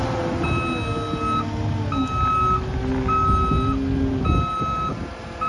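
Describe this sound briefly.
Cat 279D3 compact track loader's diesel engine revving up and down as the machine works a dozer blade.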